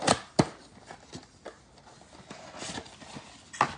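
Cardboard trading-card mega box being handled and opened by hand: two sharp knocks near the start, softer taps and scraping of cardboard in the middle, and another knock near the end.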